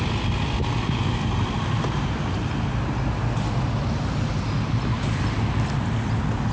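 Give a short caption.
Street traffic: cars driving past on the road, a steady low rumble.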